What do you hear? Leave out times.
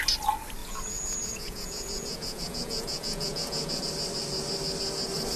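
Crickets singing a steady, rapidly pulsing high trill.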